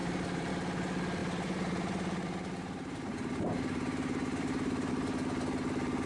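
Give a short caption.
Bench-mounted circular saw (serkel) and its drive running with a steady mechanical hum while a timber beam is ripped into planks.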